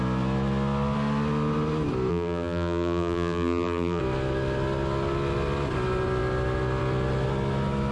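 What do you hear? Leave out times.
Suzuki SV650's 90-degree V-twin engine at race pace, heard from on the bike.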